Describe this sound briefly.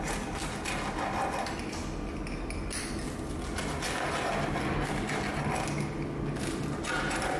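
A pizza wheel cutter rolling through baked pizza crust and scraping against a bamboo cutting board, in repeated crunching, scraping strokes.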